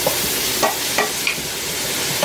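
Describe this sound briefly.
Diced onions and green bell pepper sizzling steadily as they sauté in a pan.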